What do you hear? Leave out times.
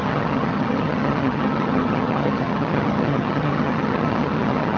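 Cabin noise inside a 700 series Shinkansen car as it starts to pull out of the station: an even rushing noise under a steady low hum.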